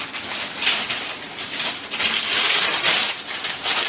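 Christmas wrapping paper being torn and crumpled off a gift box, with irregular rips and rustles.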